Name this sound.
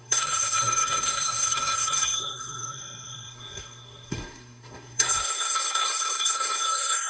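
telephone bell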